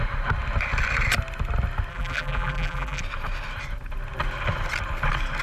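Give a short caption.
Handling noise from a camera being pushed through waterside weeds and twigs. It gives a constant low rumble with irregular scraping and sharp knocks as stems and branches brush and strike the housing.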